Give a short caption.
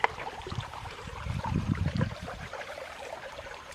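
Shallow water trickling and splashing as hands work in a small muddy ditch, with a few sharp ticks. Wind gusts rumble on the microphone several times.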